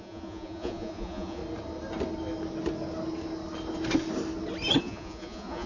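Wiegand summer bobsled sled rolling along its metal track: a continuous rumble from the wheels with a steady hum that fades about five seconds in, and a few sharp clacks about four and five seconds in.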